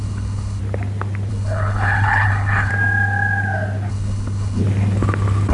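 Rabbits nibbling dry chicken mash from a dish: faint scattered ticks over a steady low hum. A rooster crows once, faintly, about one and a half seconds in, one call lasting about two seconds. Near the end, sudden loud knocks and rustling close by as a rabbit moves.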